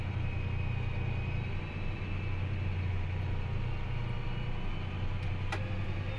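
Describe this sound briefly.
Tractor engine running steadily as it drives along a gravel road.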